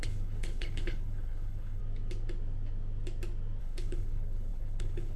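Air conditioner running with a steady low hum, over light clicks, often in pairs and about a dozen in all, of buttons being pressed to set the fan.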